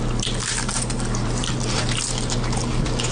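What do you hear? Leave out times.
Close-up crunching and chewing of nacho-cheese hard taco shells.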